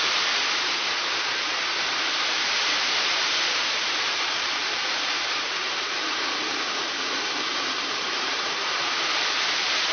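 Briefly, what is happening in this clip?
AMT gas turbine jet engine of about 45 lb thrust running loudly, a rushing hiss with a high-pitched whine on top.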